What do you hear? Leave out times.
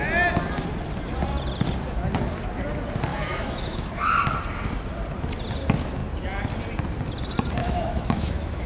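A volleyball repeatedly set overhead with the fingertips.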